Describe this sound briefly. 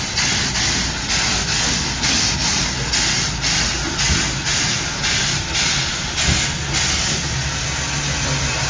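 Steam locomotive venting steam with a loud, steady hiss low down at the firebox end while it is shut down for the night.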